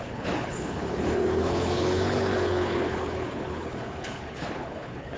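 A road vehicle's engine passing close by in a city street, swelling to its loudest around one and a half seconds in and then fading, over steady street noise.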